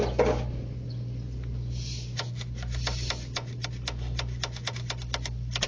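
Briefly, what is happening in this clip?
Short bursts of WD-40 aerosol spray hissing onto a rusty hood latch.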